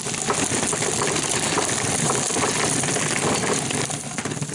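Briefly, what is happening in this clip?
Hand-turned stone mill grinding dried corn kernels: the upper millstone rumbles and grates against the lower as it is turned, with the kernels cracking between the stones.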